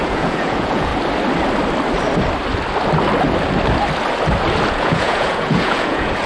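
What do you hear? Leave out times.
Fast, choppy river water rushing and lapping around a drifting kayak's hull, broken by irregular low thumps.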